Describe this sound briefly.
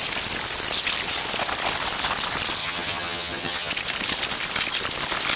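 Acousmatic electroacoustic composition: a dense, steady wash of crackling, hissing noise, brightest in the high end, like heavy rain or static. Faint, softer swells rise and fall underneath it now and then.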